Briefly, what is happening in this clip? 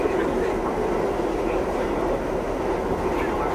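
R68A subway car running at speed through a tunnel, heard from inside the car: a steady rumble of wheels on rail that holds an even level throughout.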